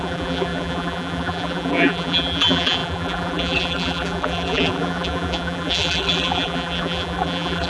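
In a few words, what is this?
cleaning rod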